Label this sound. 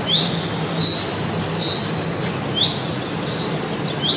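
birds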